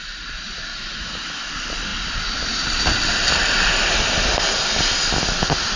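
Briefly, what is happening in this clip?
Road traffic on a city street.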